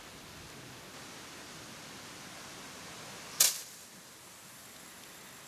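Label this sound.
fishing rod cast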